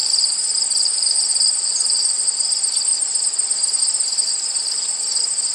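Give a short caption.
A steady, high-pitched chorus of insects that goes on without a break.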